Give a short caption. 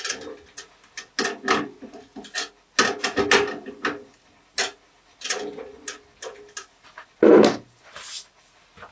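Irregular metallic clicks, knocks and clatter of a lathe's four-jaw chuck and wooden workpiece being handled while the lathe is stopped, as a turned piece is swapped in the chuck.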